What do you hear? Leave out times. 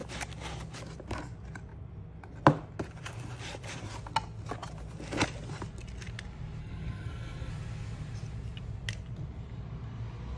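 Cardboard box and its foam insert being handled: flaps folding open, cardboard scraping and rubbing, with scattered taps and knocks.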